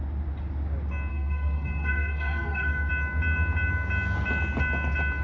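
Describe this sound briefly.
Sound Transit Link light rail train standing at the platform, giving off a steady low hum.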